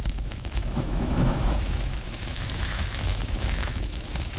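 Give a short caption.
Crisp, dry recycled soap being cut and snapped with a knife: a run of sharp separate cracks and clicks.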